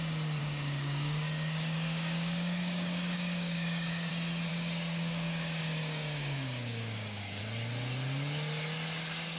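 Minivan engine held at high revs as it is driven through mud in two-wheel drive, over a steady hiss. The revs dip once about three-quarters of the way through, then climb straight back up.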